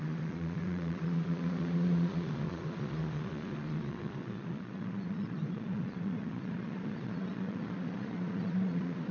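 A steady low engine hum over outdoor background hiss; its pitch steps up a little about halfway through.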